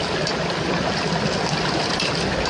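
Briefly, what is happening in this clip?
Homemade hydraulic ram pump running slowly beside a rushing stream.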